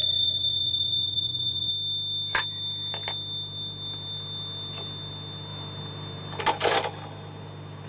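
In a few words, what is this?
tone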